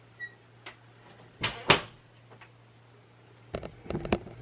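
Cupboard doors and things in a kitchen pantry being handled: a couple of faint clicks, then two sharp knocks less than half a second apart about one and a half seconds in, and a quick run of clicks and rattles near the end.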